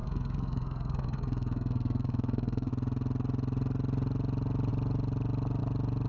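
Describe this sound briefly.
2021 Husqvarna 701 supermoto's single-cylinder engine through a Wings aftermarket exhaust, running steadily as the bike is ridden along a dirt road. Its note steps up and down several times as the throttle and gears change.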